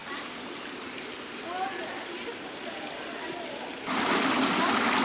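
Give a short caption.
Shallow creek water running and trickling over rocks.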